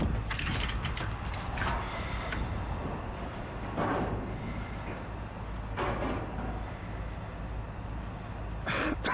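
A vehicle running with a steady low rumble, with a loud knock at the start and a few lighter clatters and swells over it.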